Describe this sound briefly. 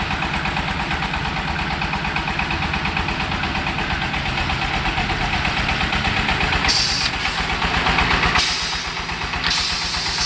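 A 24 HP diesel engine running steadily, driving a clay brick extruder with its conveyor and automatic cutting table.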